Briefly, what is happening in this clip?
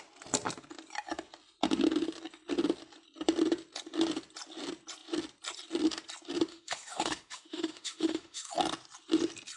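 Ice crunching between teeth: bites taken off a clear frozen block of ice.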